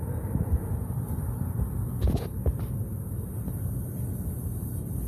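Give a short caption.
Steady low background hum and hiss.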